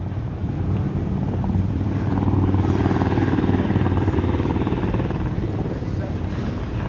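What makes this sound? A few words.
vehicle engine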